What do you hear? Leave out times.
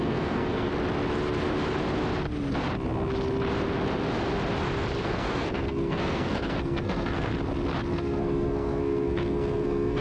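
Motorcycle engine running steadily at cruising speed, with heavy wind noise on the microphone.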